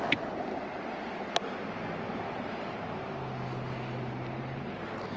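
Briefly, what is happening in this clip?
Road traffic: tyre noise of passing cars.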